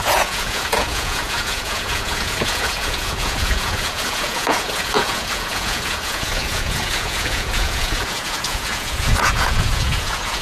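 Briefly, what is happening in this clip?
Chef's knife slicing potatoes and tomatoes on a wooden cutting board.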